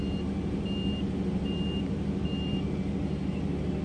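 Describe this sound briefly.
A small boat's engine running steadily with a low drone.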